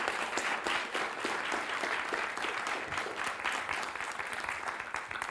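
Audience applauding: dense clapping that dies away near the end.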